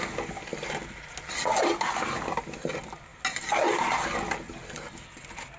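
Slotted metal spatula scraping and stirring cubed potatoes and turnips through a fried masala in a steel pot, with a light sizzle. The strokes come about every two seconds and grow weaker near the end.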